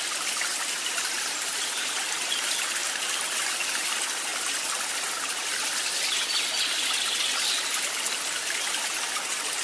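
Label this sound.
running water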